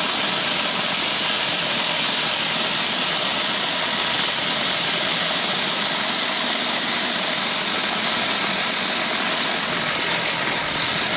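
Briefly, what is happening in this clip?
Pressure washer running steadily, its high-pressure spray hissing under a 14-inch B.E. Whirlaway rotary surface cleaner as it is pushed over concrete, with a continuous engine drone.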